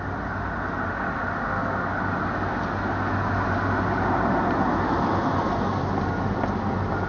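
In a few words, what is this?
road traffic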